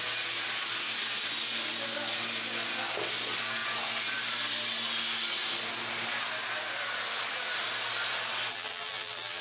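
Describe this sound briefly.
Handheld electric wood-carving power tools running steadily as they grind and sand into wood: a high motor whine over a continuous grinding noise.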